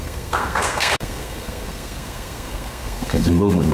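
Steady hiss of room tone. There is a short rush of noise about half a second in that cuts off abruptly, and a man starts speaking near the end.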